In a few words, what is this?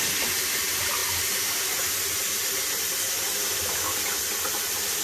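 water tap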